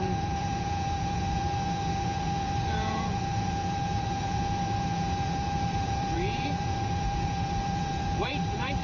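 Loud, steady drone of aircraft machinery with a constant high whine, heard inside the aircraft's avionics compartment. Brief voices come through a few times.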